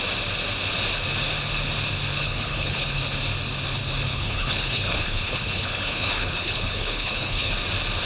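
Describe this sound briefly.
Ferrari 458 Spider's 4.5-litre V8 running steadily as the car drives, its note stepping up and down a few times, under heavy wind and road noise on an outside-mounted camera.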